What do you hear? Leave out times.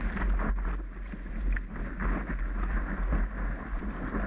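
Water rushing and splashing against a surfboard as it is paddled into a wave and ridden, heard from a camera fixed to the board's nose.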